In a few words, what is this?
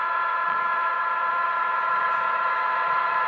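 model train horn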